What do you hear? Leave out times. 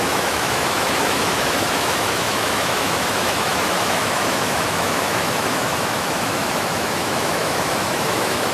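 Mountain stream rushing over boulders and rapids.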